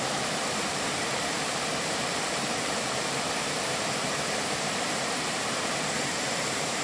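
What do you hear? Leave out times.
Water rushing steadily over a low, wide cascade of rock ledges.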